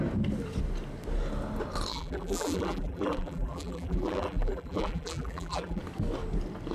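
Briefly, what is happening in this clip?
Close-miked chewing and crunching as two people eat fried chicken, rice and raw vegetables, with irregular bites and wet mouth clicks.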